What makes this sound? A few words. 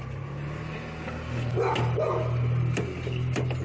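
dog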